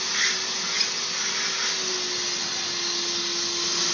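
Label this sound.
vacuum cleaner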